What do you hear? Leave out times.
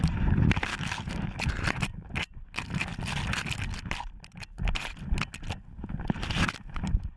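Dry, dead bracken stems and fronds crackling and scraping against the camera as a dog pushes through dense undergrowth, a constant rustling broken by many sharp snaps.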